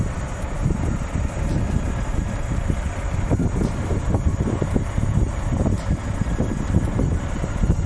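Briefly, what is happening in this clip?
Rear-loading garbage truck running as it empties a wheeled waste bin into its compactor, a steady low rumble, mixed with wind buffeting the microphone.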